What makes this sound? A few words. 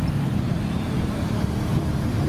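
motorcycle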